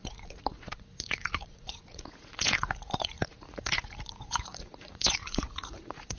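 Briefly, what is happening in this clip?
Close-miked chewing gum: irregular wet smacks and clicks of the mouth working the gum.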